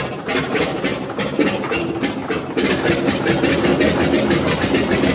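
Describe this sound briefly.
Nine-cylinder Pratt & Whitney R-985 Wasp Junior radial engine of a Spartan 7W Executive starting from cold. It is turned over briefly.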